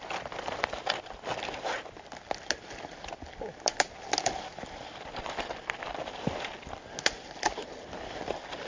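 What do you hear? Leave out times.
Dead, dry lower branches of spruce and balsam fir being snapped off and gathered by hand: a scattered series of sharp twig cracks and crackles over brushing and rustling through the branches, with some footsteps in snow.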